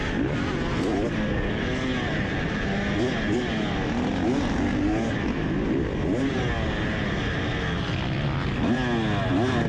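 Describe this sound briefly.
Fuel-injected single-cylinder two-stroke engine of a 2023 KTM 300 XC dirt bike being ridden hard, its revs rising and falling over and over through throttle blips and gear changes.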